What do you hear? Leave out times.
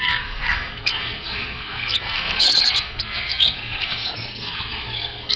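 Many caged lovebirds and other small birds calling at once: a constant shrill chatter of chirps and squawks.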